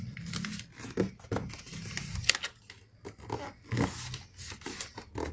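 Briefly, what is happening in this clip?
A square of origami paper being folded and creased by hand: irregular rustling and crinkling, with fingers pressing and sliding along the folds.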